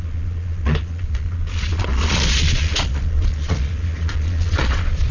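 A loaded two-wheeled hand trolley being brought in through a doorway: a few sharp knocks and clatters, with a short rushing rustle about two seconds in, over a steady low hum.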